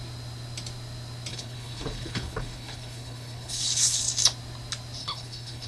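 Scattered computer mouse clicks and soft desk-handling knocks, with a short rustle about four seconds in, over a steady low hum.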